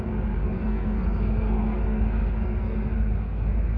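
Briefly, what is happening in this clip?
A distant engine running steadily: a constant low rumble with a steady hum.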